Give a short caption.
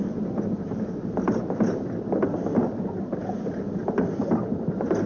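Steam locomotive pulling away.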